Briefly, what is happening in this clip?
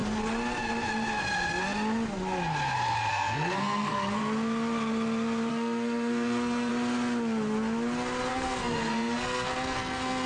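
Toyota Corolla TE71's 4A-GE twin-cam four-cylinder engine heard from inside the cabin, held at high revs while drifting, the revs dropping sharply and climbing back several times. Tyres squeal at times.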